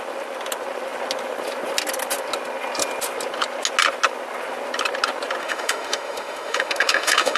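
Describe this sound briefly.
Scattered small clicks and metallic clinks of flat-pack furniture assembly: screws and fittings being handled and driven into particleboard panels with a screwdriver.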